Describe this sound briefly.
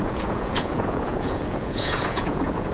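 Sailboat under way: a steady rush of wind and water past the hull, with the clicking of a cockpit sheet winch as it is cranked and a line is hauled.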